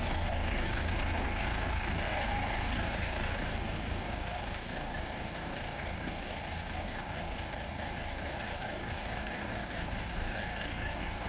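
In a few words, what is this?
truck engine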